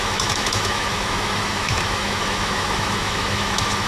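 Steady background hiss with a low electrical hum, and a few faint computer keyboard key clicks as code is typed: a cluster near the start, one about two seconds in and one near the end.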